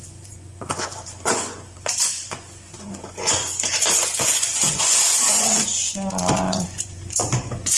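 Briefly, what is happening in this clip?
A cardboard box being handled and opened, with sharp taps, knocks and scrapes of the cardboard.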